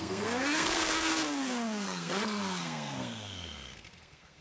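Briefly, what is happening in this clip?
Drag-race car engines revving hard, over and over.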